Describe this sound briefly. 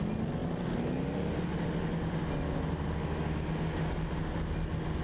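Vehicle engine running as it drives and turns over a dirt paddock, with wind rushing over the camera's microphone.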